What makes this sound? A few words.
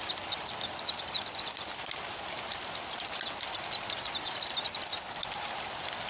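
songbird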